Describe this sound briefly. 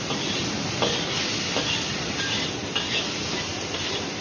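Onion and tomato sizzling and frying in a hot wok, stirred with a metal spatula that scrapes and clicks against the pan now and then.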